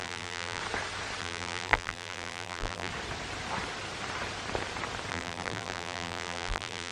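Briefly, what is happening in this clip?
Steady hiss and low hum of an old film soundtrack, with scattered faint clicks and pops at irregular intervals.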